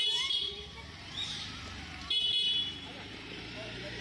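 A vehicle horn honking: a blare that cuts off about half a second in, then a second short honk about two and a half seconds in. Faint squeals from the crowd of rhesus macaques come between the honks.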